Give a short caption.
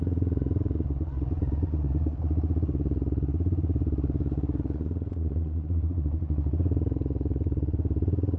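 Yamaha R15 v2's single-cylinder four-stroke engine running as the motorcycle is ridden, its note shifting a few times with the throttle.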